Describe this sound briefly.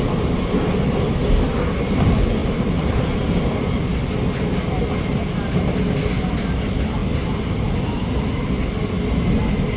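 Alstom MOVIA R151 metro train running at speed, heard from inside the car: a steady rumble of wheels on rail, with faint steady whines from the SiC-VVVF traction drive.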